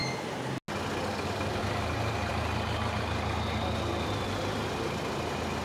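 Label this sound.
borewell rig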